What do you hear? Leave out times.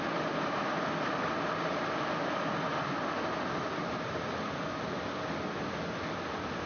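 Moscow metro train running at speed, heard from inside the car.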